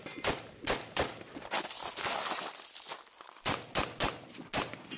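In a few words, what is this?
gunshot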